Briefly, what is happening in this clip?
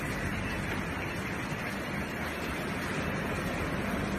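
Automatic garbage bag film-wrapping machine running: a steady, even mechanical noise with a low hum underneath.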